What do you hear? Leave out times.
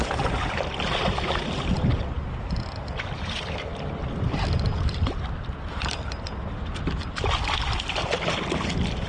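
Wind buffeting the microphone over water sloshing against a kayak hull, with scattered knocks and rattles from gear being handled.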